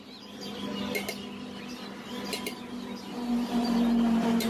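Steady low engine hum of road traffic, swelling with a deep rumble about three and a half seconds in as a truck passes close by, with a few faint clicks.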